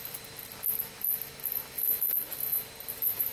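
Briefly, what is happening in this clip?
A small cat toy clattering and jingling in quick, irregular clicks as a kitten bats and pounces on it.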